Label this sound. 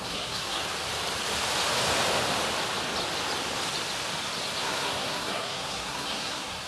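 ocean waves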